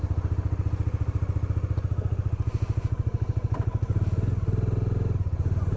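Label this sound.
motorcycle engine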